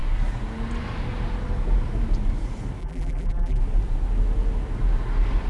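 Road and engine noise inside a moving car, picked up by a dashcam microphone: a steady low rumble.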